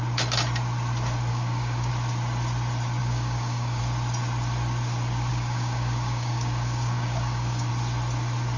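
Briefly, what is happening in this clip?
A steady low hum throughout, under a faint sizzle from potatoes frying in a nonstick skillet. A few short clicks of a utensil against the pan.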